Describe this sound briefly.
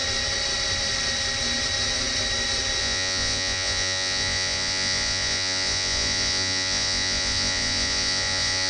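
Cordless drill driving a combination 1/4-20 drill-tap bit into the Jeep's steel frame rail, its motor whine shifting in pitch a couple of times as the load changes.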